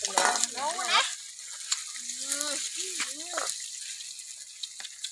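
Short snatches of people talking, two brief phrases in the first half, with a few light clicks and knocks from dishes and food being handled.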